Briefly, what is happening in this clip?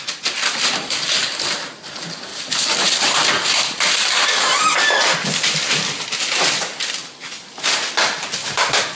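Six-week-old Vizsla puppies playing on a wooden floor: scrabbling paws and many quick claw clicks, with a few brief high squeaks.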